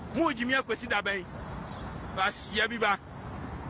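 A man speaking in two short bursts over a steady low rumble of city street traffic.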